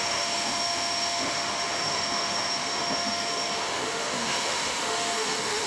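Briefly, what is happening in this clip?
Shark NV600 Lift-Away upright vacuum cleaner running steadily, its motor noise carrying a fixed whine.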